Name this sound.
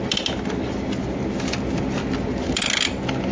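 activity table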